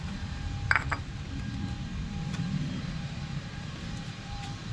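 Landscaping crew's engine-powered equipment running with a steady low rumble and a faint high whine that comes and goes. A single sharp click about a second in.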